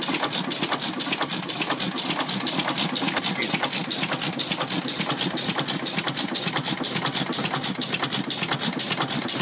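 International 10 HP "haircut" single-cylinder antique stationary engine running steadily with an even, rapid clicking clatter from its valve gear and igniter. It is a throttle-governed engine rather than a hit-and-miss, so it fires every cycle instead of coasting between firings.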